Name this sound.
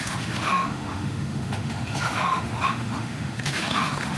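water splashing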